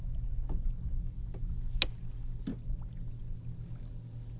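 A boat's motor running steadily with a low hum, under a few short, sharp knocks, the loudest about two seconds in.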